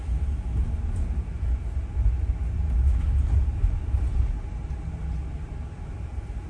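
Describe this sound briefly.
Inside a London double-decker bus on the upper deck: a low, steady rumble of the bus driving, with a faint steady hum over it.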